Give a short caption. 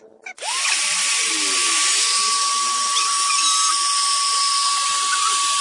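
Electric air pump inflating an inflatable paddling pool.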